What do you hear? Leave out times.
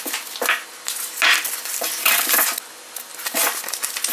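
Fine P1200 sanding disc rubbed by hand over a steel axe head.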